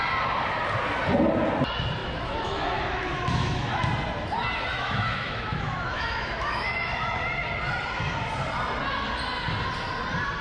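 Volleyball rally in a gymnasium: the ball is struck and hit the floor, with a loud thump about one and a half seconds in, while players and spectators shout and call out throughout, echoing in the large hall.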